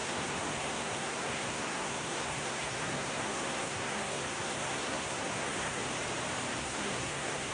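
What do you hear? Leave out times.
Steady rush of wind noise on an onboard camera of a Formula One class racing plane flying at about 220 mph, with a low steady engine drone underneath; it stays even throughout.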